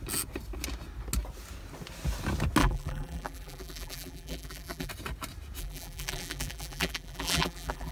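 Scattered small clicks and taps from a screwdriver, loosened metal screws and a plastic console cover plate being worked loose by hand. There is a sharper knock about three seconds in and another about seven and a half seconds in.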